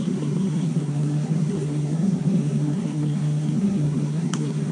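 Steady low drone of a distant engine, holding several even tones. A faint run of short high chirps sounds in the first second and again about three seconds in, and a couple of light clicks come near the end.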